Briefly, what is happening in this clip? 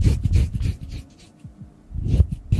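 Hands rubbing and brushing together right up against a microphone, a close, boomy rustle that comes in bursts.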